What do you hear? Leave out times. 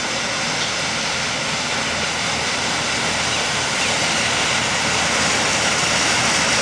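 Fishing boat's diesel engine running steadily as the boat approaches and comes alongside, its low drone and the rush of its bow wash growing steadily louder.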